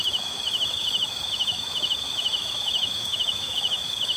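Night insects: a cricket chirping in short pulsed trills about twice a second over a steady high-pitched insect drone.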